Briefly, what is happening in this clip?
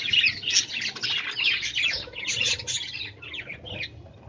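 A flock of budgerigars chattering, many rapid high chirps overlapping without a break.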